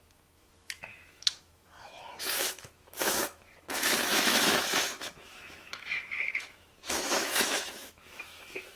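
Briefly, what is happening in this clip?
Close-miked eating of buckwheat noodles (makguksu).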